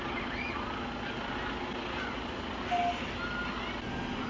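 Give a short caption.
Diesel engine of a Mercedes-Benz heavy-haulage tractor unit running steadily as it pulls a multi-axle low-loader slowly past.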